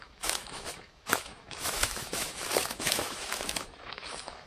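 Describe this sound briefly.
Irregular crackling and rustling of moss, twigs and dry leaves on the forest floor as hands pull up a mushroom and part the low plants.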